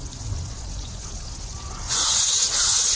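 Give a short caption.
Keema and kachnar curry simmering in a kadai with a faint steady hiss.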